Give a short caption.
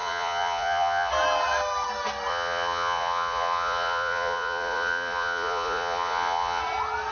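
Many fire truck sirens sounding at once, their rising and falling wails overlapping out of step.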